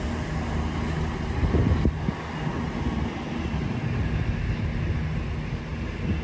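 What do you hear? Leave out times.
CrossCountry Voyager diesel-electric multiple unit passing at close range.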